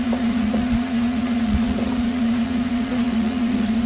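Steady electrical hum with a fainter, higher tone above it, and a few faint small clicks of hobby-grade RC axle parts and a tool being handled.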